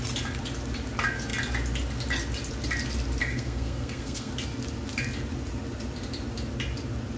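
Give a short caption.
Panko-breaded cutlet deep-frying in hot oil in a small tempura pot.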